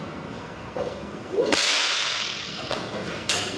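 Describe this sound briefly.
A whip being lashed.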